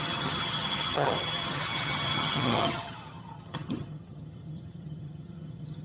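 Food processor running, puréeing hummus with a steady whine, and switched off about three seconds in. A sharp knock comes about a second in, and a couple of light plastic clicks follow the stop as the lid is taken off the bowl.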